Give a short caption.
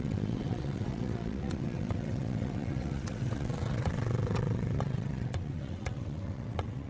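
A cleaver chopping a rohu fish on a wooden log chopping block.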